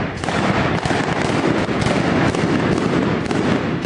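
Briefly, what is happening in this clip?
A B509 Mascleta firework battery going off.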